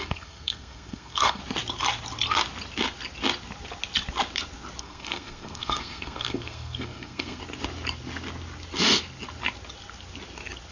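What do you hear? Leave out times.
Close-miked chewing and crunching of Chinese takeout food.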